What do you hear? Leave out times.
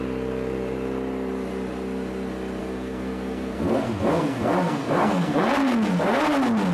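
2014 Kawasaki Ninja ZX-6R 636's inline-four engine with a Two Brothers Silver Series exhaust, idling steadily.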